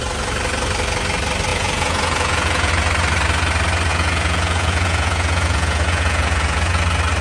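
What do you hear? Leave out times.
Isuzu Elf dump truck's 3.7 L diesel engine idling with the hydraulic dump hoist engaged, raising the dump bed.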